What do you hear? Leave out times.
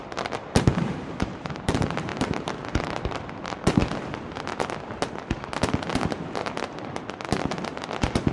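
Fireworks display: a dense, continuous barrage of bangs and crackles that starts suddenly and keeps up without a break.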